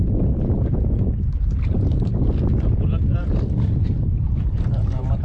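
Wind buffeting the microphone in a steady low rumble, with faint voices in the background.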